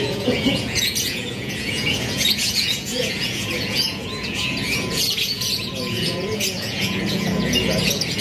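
Many caged canaries singing at once: an unbroken tangle of rapid trills, twitters and warbles.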